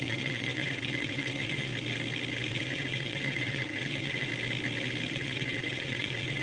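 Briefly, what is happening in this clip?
Opened Seagate Barracuda ATA IV ST340016A hard drive, its spindle running with a steady hum.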